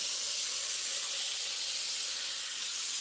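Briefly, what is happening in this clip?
Garden hose spray nozzle showering water onto coarse decomposed granite grit in a plastic colander, a steady hiss of water rinsing the silt out of the grit.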